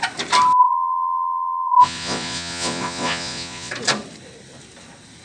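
A steady, single-pitched bleep tone lasting about a second and a half, with the rest of the sound cut out beneath it, as when speech is censored. Faint background noise follows, with one sharp knock about three and a half seconds in.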